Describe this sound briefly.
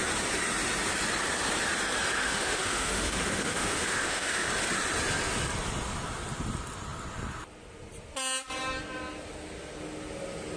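Electric locomotive-hauled intermodal freight train running through a station.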